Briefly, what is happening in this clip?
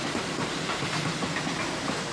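Train running on the rails.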